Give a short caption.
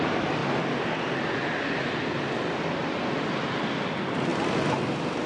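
Several small go-kart engines running as karts lap an indoor track, their sound merging into a steady wash of engine noise in the large hall.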